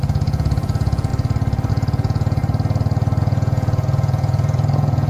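Vehicle engine idling steadily with an even, fast throb of about ten beats a second.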